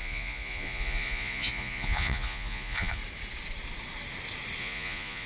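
Steady low water and wind noise on a GoPro mic, with two sharp knocks a little under a second apart near the middle as the camera is handled and turned.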